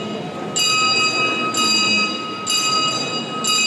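A bell rung during the Orthodox Easter Resurrection service, struck about once a second with four strokes, each ringing on into the next.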